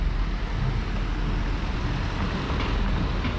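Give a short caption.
Outdoor town-street ambience.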